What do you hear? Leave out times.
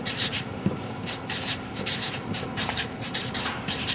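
Marker pen writing on paper: a quick run of short, high scratching strokes as letters are drawn.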